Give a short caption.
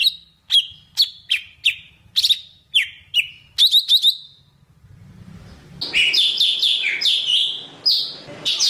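Golden-fronted leafbird singing.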